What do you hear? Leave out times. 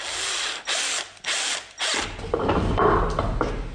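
An electric drill working wood in several separate runs, its motor speeding up in one of them.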